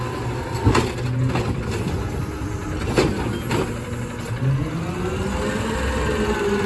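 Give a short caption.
Peterbilt 520 garbage truck's automated side-loader arm dumping a recycling cart: a run of clattering knocks from the recyclables and the cart banging at the hopper over a hydraulic whine, with the engine running underneath.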